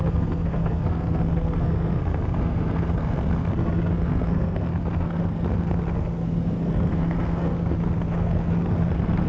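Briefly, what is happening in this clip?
Wind rushing over the microphone of the E-flite Opterra's onboard camera, with the steady hum of its electric motor and propeller.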